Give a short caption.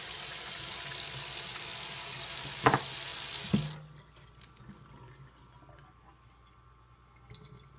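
Water from a faucet running over hands into a stainless steel sink, rinsing off soap lather.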